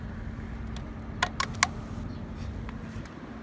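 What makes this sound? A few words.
keys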